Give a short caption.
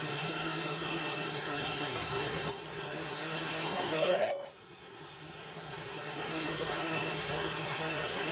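Metal lathe running and turning a steel shaft, a steady machine hum.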